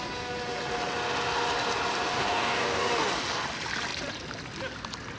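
High-revving brushless inrunner motor (3300 kV, on a 3S LiPo) of an RC speedboat whining at a steady pitch at full throttle over a hiss of water from the hull and wake. The whine fades out about three seconds in.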